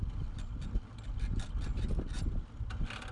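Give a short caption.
Wind rushing over the microphone with a deep, uneven rumble from the bike trailer rolling on asphalt, and a few sharp clicks now and then.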